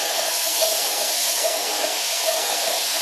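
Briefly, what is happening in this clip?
Airless spray gun spraying ready-mix filler.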